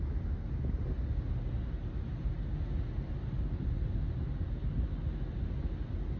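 Wind buffeting the microphone on the deck of a moving ferry, over the ship's steady low rumble. The low, gusty rush runs unbroken, with no tones or distinct events.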